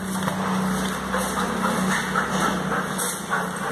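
A steady low motor hum that fades out near the end, with light footsteps on stairs.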